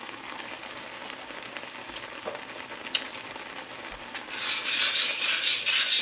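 Partridgeberries and sugar sizzling quietly in a stainless steel pot on the heat, with a few light clicks. About four and a half seconds in, a metal spoon starts stirring the berries, scraping and clinking against the pot, louder than the sizzle.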